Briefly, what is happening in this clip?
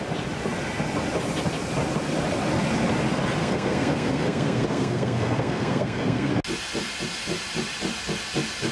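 GWR Manor-class 4-6-0 steam locomotive 7822 working hard as it approaches and passes close by, with rapid, even exhaust beats that dull and drop in pitch as it goes past.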